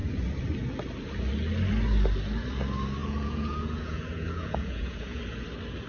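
A car engine running close by on a wet street, swelling to its loudest about two seconds in, over the hiss of tyres on wet road.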